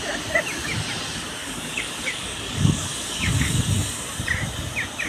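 Steady hiss of steam from a steam traction engine, with a few irregular low puffs from its exhaust in the second half; small birds chirp briefly now and then.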